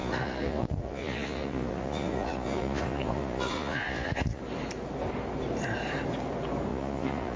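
A man breathing out hard in short bursts, several times, while lifting dumbbells, over a steady low hum of room noise, with a few light knocks.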